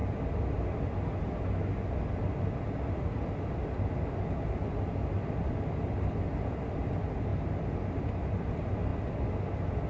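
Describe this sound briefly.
Passenger-cabin noise inside a Boeing 747 descending on approach: a steady drone of engines and rushing air, with a low hum underneath.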